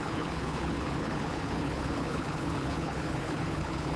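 Boat engine running steadily, a low, even drone that does not change in pitch or level.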